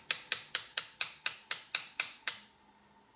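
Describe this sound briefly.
Small hammer tapping a hand engraving chisel as it cuts a scroll into a metal plate.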